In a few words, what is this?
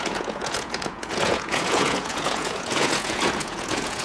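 plastic bag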